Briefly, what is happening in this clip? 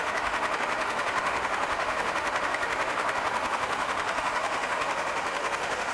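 An engine running steadily with a fast, even rattle.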